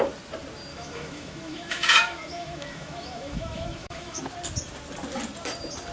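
A metal tea strainer clanks onto the rim of a plastic jar at the start, with a second clink about one and a half seconds in. Birds call in the background throughout.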